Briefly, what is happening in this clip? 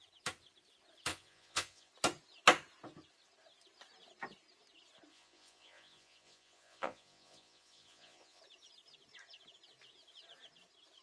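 A nail being hammered through a wooden plank into a post.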